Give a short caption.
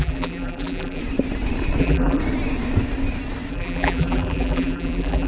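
Mountain bike descending a dirt singletrack: tyres rolling over packed dirt with a constant low rumble, a steady buzz, and short knocks and rattles as the bike hits bumps.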